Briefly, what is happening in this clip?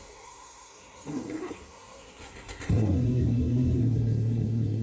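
Can-Am X3's turbocharged three-cylinder engine: a short beep.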